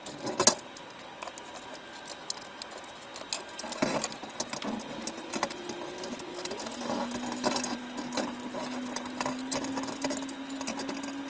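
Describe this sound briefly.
Underwater clicking and crackling as crabs pick at chicken bait and clamber on a wire crab trap.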